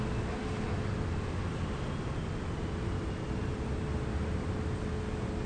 Av Marcil, Montréal, QC, Canada - Parc Notre-Dame
Recorded with a H4n in stereo, seated on a bench.
Nice weather.
Traffic sounds (buses, cars, ...)
Machinery.
School close by (children screams).
People passing by, talking.